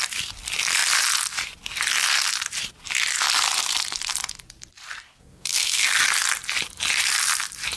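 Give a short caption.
Crispy-shelled slime bowls crushed in the fists, crackling and crunching as the dried crust breaks into flakes.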